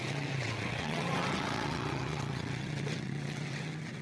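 Motorcycle engine running steadily, growing louder about a second in and fading toward the end.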